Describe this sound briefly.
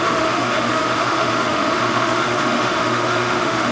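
Phase-O-Matic CNC phase converter running with a loud, unchanging electrical hum made of several steady tones, powering the three-phase mill.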